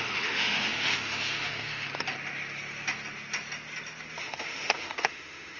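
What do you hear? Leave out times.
Pickup truck engine running and growing fainter as the truck drives off across a field, with a few sharp clicks and rattles.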